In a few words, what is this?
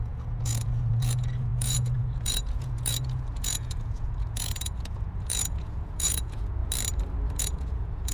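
ratchet wrench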